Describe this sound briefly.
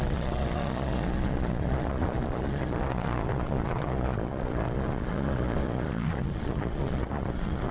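Steady rumble of a motorbike ride: wind buffeting the microphone over the engine and tyre noise.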